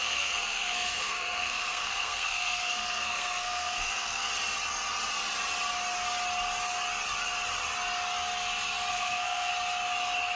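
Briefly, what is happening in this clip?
Pressure washer spraying through a foam cannon.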